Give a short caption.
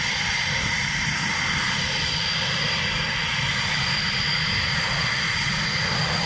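Eurofighter Typhoon jets' EJ200 turbofan engines running at taxi power: a steady high-pitched whine over an even rush of jet noise, holding level without spool-up.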